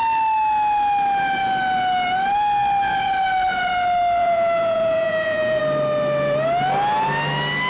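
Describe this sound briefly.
Fire engine siren, heard from the truck's cab.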